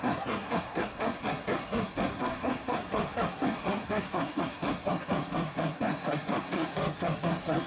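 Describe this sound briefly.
Queensland Rail C17-class 4-8-2 steam locomotive working hard.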